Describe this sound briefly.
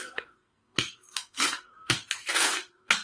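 Rolling pin working thin pastry dough, with many sharp, irregular crackles and clicks as spilled sugar grains are crushed under it.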